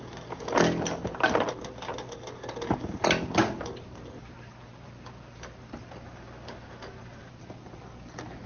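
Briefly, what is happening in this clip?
Balls from a marble run knocking and rolling through a long transparent plastic pipe: scattered sharp clicks and clacks.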